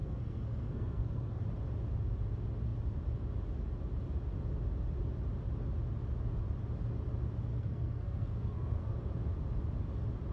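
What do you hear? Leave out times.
A car cruising on a highway, heard inside its cabin: a steady, even low rumble of road and engine noise with no distinct events.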